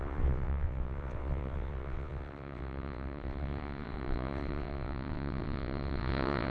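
Airbus A400M's four Europrop TP400 turboprop engines with eight-bladed propellers, passing close overhead in a banking display pass. A steady low propeller hum comes in about four and a half seconds in, and the sound grows louder toward the end.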